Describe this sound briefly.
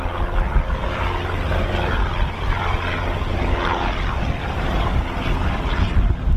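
Light single-engine propeller plane flying low overhead.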